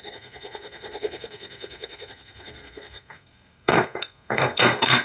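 Coloured pencil scribbling quickly back and forth on paper while shading in a circle, about nine strokes a second; it stops about three seconds in. A few short, louder sounds follow near the end.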